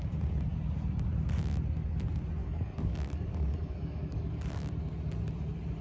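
Pickup truck engine running at low revs as the truck creeps its front wheel up onto a steel mesh trailer gate. A short sharp hit comes about every second and a half.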